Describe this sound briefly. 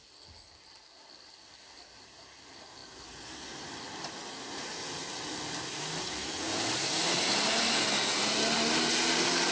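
A truck driving through deep mud and standing water, coming closer and growing steadily louder. Its engine revs with the pitch rising and falling over a rising hiss of splashing water.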